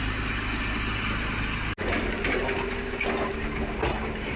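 Jeep Wrangler's engine running as it tows a tandem-axle flatbed trailer, picked up by an outdoor security camera's microphone. Light ticking throughout, and a single sharp knock about four seconds in.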